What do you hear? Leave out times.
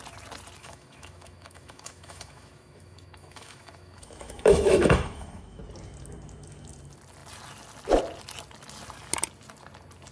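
Thick curry sauce being stirred with a spatula in a nonstick pan as it simmers, with wet squelching and bubbling.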